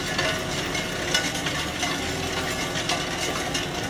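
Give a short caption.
Excavator engine running, with a tone that wavers in pitch, as the screening bucket works.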